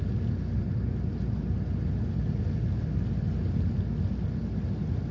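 Steady low rumble of a boat under way, its engine noise and wind on the microphone blending into one even drone.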